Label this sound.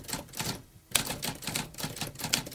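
typewriter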